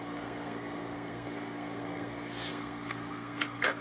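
Steady low hum and hiss, then two sharp clicks close together near the end as the lid of a portable DVD player is unlatched and opened.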